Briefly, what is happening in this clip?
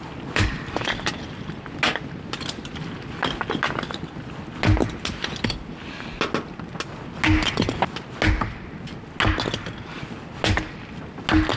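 A hatchet splitting small wood rounds into kindling on a chopping block.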